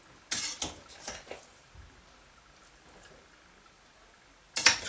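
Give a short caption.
Metal slotted skimmer knocking and scraping against a stainless steel pot while cooked rice is stirred and scooped out.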